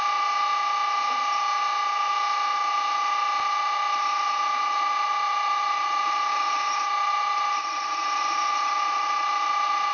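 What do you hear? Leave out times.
Vintage Karger lathe's electric motor running on an old Allen-Bradley VFD, giving off a loud, steady whine of several high tones sounding together. This is the harmonics noise of a VFD-driven motor, called horrible sounding.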